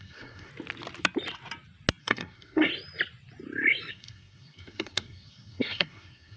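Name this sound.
animal call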